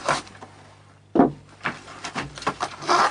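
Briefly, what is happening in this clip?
Handling noise from unpacking pliers out of a cardboard box: cardboard and packaging rustling and scraping in irregular bursts.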